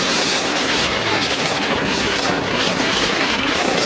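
Royal Enfield Bullet's single-cylinder engine running at a steady cruise, mixed with wind rush over the microphone. The engine's steady tone comes through more clearly from about two seconds in.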